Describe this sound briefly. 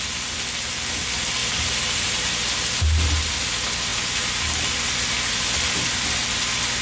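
A knife slicing a patola (silk squash) into rounds on a cutting board, each cut landing as a sharp knock, over the steady sizzle of ground pork, onion and squash frying in a pan.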